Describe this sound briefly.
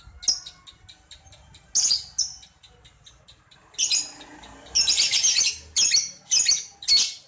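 Lovebird singing in shrill chattering bursts (ngekek).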